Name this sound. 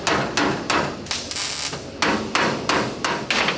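hammer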